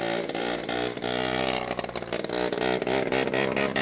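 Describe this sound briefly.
Small quad bike (mini ATV) engine running as it is ridden along, its pitch wavering a little with the throttle.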